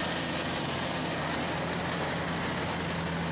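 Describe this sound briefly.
Kubota DC-105X rice combine harvester running under load, its diesel engine and threshing machinery giving a loud, steady drone.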